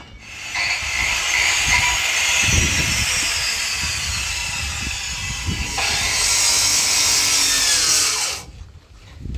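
A handheld power tool cutting, running steadily for about eight seconds and then stopping abruptly.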